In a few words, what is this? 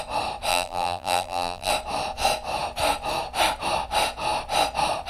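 breathing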